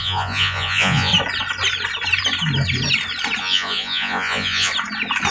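Chickens clucking, with many short high chirps in quick succession. Water sprays from a leaking pipe and splashes into a puddle.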